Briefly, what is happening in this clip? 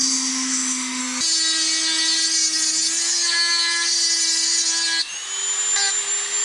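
Dremel rotary tool with a carbide burr grinding out a crack in a metal feed nut bracket to make room for brazing. Its high whine shifts in pitch a few times.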